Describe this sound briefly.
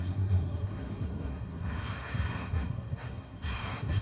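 Double-stack container well cars rolling past on the rails, a steady rumble and clatter of steel wheels.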